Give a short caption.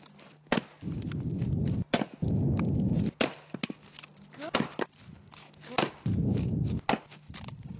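Firewood being split on a chopping block.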